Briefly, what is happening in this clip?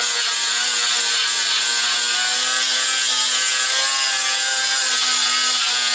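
Electric angle grinder with an abrasive disc grinding weld remnants off a steel bar: a steady motor whine over a loud grinding hiss.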